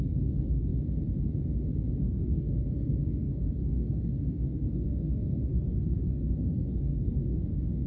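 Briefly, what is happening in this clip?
Steady low rumble of engine and airflow noise inside the cabin of an Airbus A320neo in flight, heard from a window seat.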